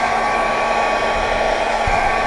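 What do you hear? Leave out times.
Small handheld blow dryer running steadily close up, a constant rush of air with a faint motor whine, blowing wet acrylic pour paint across a canvas.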